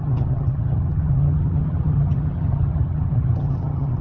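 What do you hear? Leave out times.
Car engine and road noise droning inside the cabin while driving, a low hum that shifts in pitch now and then.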